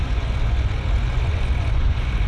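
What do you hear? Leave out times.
A diesel train engine idling, a steady low rumble with a faint high whine running over it.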